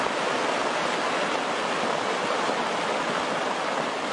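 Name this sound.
rockfall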